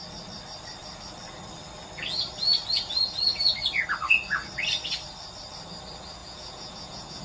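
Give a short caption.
White-rumped shama (murai batu) singing in the wild: about five bursts of varied, rich whistles and fast trills with short pauses between them. A steady pulsing insect chorus runs underneath.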